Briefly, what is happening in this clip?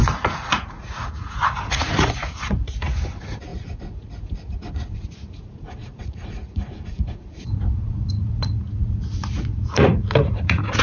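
Paper rustling and rubbing as a printed exam booklet is handled and smoothed flat.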